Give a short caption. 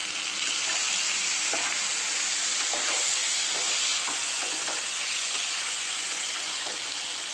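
Boiled eggs frying in onion-tomato masala in a kadai, the hot oil sizzling steadily, with scattered clicks and scrapes of a perforated metal ladle against the pan as it is stirred.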